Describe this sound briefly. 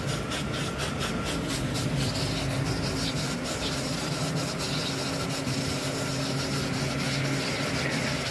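A small engine running steadily with a low hum, over a rough scratchy rubbing noise.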